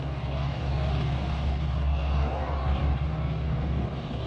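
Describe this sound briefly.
Piston aircraft engine and propeller running loudly and steadily, with the engine note drifting slightly in pitch.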